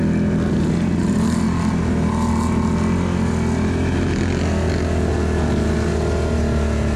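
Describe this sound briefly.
ATV engine running close to the microphone under load while riding, its pitch rising and falling several times as the throttle opens and closes.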